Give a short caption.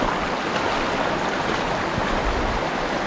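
Steady rushing of flowing river water.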